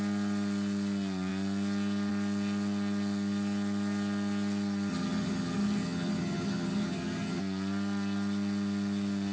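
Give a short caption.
Giant-scale radio-controlled model airplane's engine running at high throttle on the ground, propeller spinning. The engine holds a steady speed with brief dips a few times.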